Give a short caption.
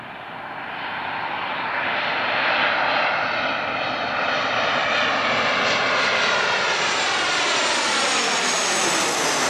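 Boeing 737-700 jet airliner on final approach flying low past, its CFM56 turbofans at approach power.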